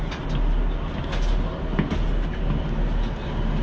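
Diesel passenger train standing at a platform, its engine idling with a steady deep hum, heard from inside the carriage. Scattered small clicks and knocks, with a sharper knock about two seconds in.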